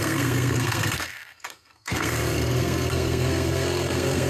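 Maruyama MB3030 backpack brush cutter's 30cc two-stroke engine starting on the pull rope and running. It cuts out briefly near two seconds in, then fires again and settles into a steady idle.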